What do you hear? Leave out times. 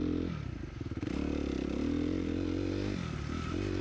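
Dirt bike engine racing, revving up and dropping back over and over as the rider works the throttle and gears.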